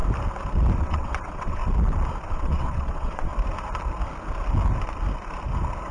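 Wind buffeting the microphone in uneven gusts, a heavy low rumble that swells and drops every second or so.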